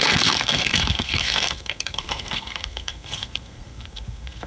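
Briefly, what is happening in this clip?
Shiny foil wrapper of a football trading-card pack crinkling and tearing as it is ripped open by hand.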